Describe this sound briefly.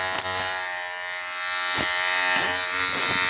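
Electric hair clippers with a plastic guard comb running with a steady, rather loud buzz. The buzz wavers now and then as the blades pass through hair, and there are two brief clicks.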